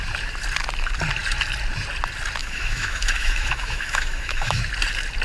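Paddle blades of a two-person K-2 kayak dipping and pulling through calm water, with small splashes and drips between strokes. A single sharp knock about four and a half seconds in is the loudest sound.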